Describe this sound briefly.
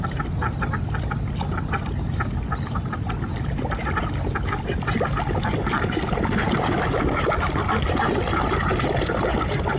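A flock of domestic ducks quacking as they swim.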